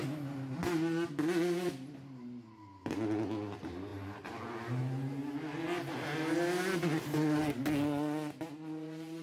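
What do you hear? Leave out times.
Racing car engine revving hard and lifting off over and over.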